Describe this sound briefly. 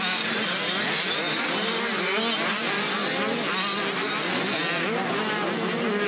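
Several motocross bike engines racing on a track, their pitch rising and falling over and over as riders work the throttle and shift gears, with more than one bike often heard at once.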